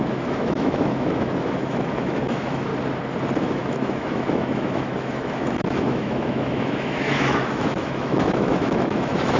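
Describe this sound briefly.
Wind rushing over the microphone of an action camera on a moving motorbike, with a steady low hum from the bike's engine underneath.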